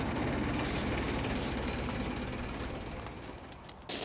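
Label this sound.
diesel locomotive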